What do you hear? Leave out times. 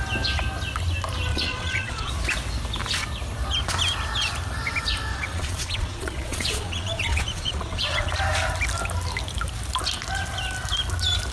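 Fowl clucking and peeping on and off, over ducklings splashing and dabbling in a shallow basin of water. There are many short clicks and a steady low rumble underneath.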